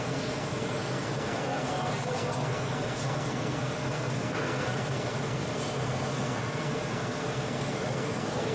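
Steady low drone of a glass-melting furnace and its exhaust hood running, with faint voices in the background and a single light knock about halfway through.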